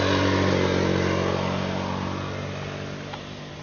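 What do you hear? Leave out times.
Vehicle engine running steadily, with a vehicle passing close by.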